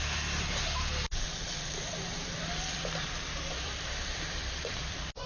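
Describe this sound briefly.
Taro stems and greens stir-frying in a hot steel wok, sizzling steadily as a metal spatula stirs them.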